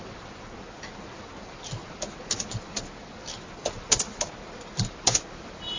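Computer keyboard typing: a quick, irregular run of key clicks starting about one and a half seconds in and stopping shortly before the end.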